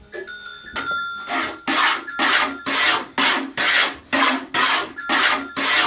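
Cow being milked by hand into a plastic bucket: jets of milk hiss into the pail in even strokes, about two a second, starting about a second in.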